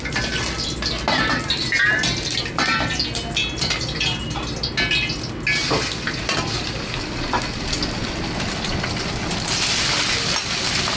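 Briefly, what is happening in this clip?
Fried rice stir-frying in a hot wok over a gas burner: steady sizzling, with a metal ladle clanking and scraping against the wok.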